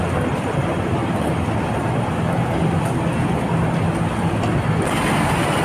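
Steady city street noise of road traffic. About five seconds in a sharp knock, after which the noise is louder and brighter.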